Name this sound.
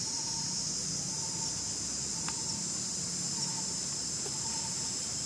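insects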